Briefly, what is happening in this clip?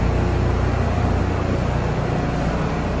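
Steady low rumble and hum inside an R160B subway train.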